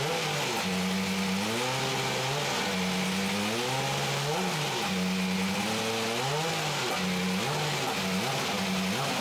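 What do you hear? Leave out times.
Dallara SF14 Super Formula car's Toyota 2-litre turbocharged four-cylinder engine warming up. It holds a steady idle broken by repeated throttle blips, the revs rising and falling.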